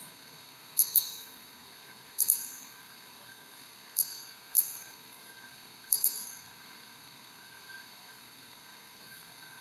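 Computer mouse buttons clicking, mostly in quick pairs, five times over several seconds.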